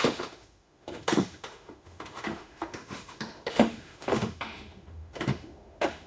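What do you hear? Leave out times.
Metal window regulator being handled and worked out of a car door's inner panel: irregular knocks, clacks and short scrapes of metal against the door's sheet metal.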